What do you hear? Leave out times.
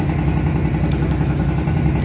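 An engine running steadily at an even speed, a low drone that holds unchanged throughout, with a few faint ticks over it.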